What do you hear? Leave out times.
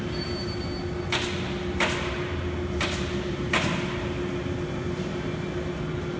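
CNC router machinery running with a steady hum and a single held tone.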